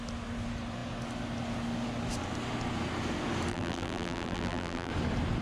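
Outdoor central air-conditioner condensing units running side by side, among them a 1989 Carrier Tech2000 3-ton unit. The compressor and condenser fan give a steady low hum.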